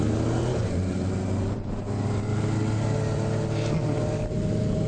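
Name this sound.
motorcycle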